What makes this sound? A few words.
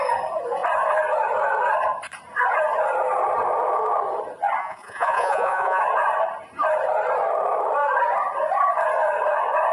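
dog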